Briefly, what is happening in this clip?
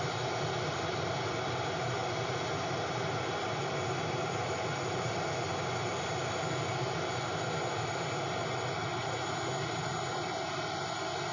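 A turboprop airliner's turbine engine running steadily on the ground.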